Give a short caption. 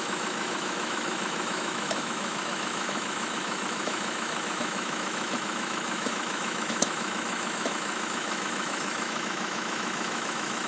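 An engine idling steadily, with a steady high whine above it and a few faint knocks as shovels and hoes work the soil of a grave.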